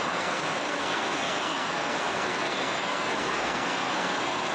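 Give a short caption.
Heavy rain pouring down steadily: a loud, even hiss.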